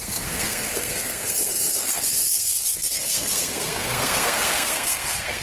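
Small sea waves washing in at the water's edge, with wind buffeting the microphone.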